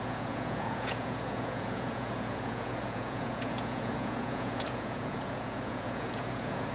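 A person slurping and eating Samyang Rosé instant noodles: short sharp slurps about half a second in and again about four and a half seconds in, over a steady background hum.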